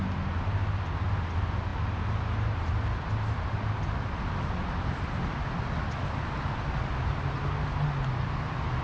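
Steady rush of the rain-swollen Los Angeles River running fast over its rapids, with a low traffic rumble underneath.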